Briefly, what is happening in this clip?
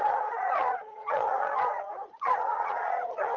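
Several hounds baying and howling without pause, their long wavering cries overlapping, as they hold a cornered big cat at bay.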